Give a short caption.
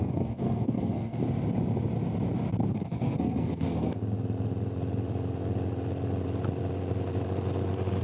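Motorcycle engine running steadily at a constant pitch, heard close up on the camera motorcycle's microphone.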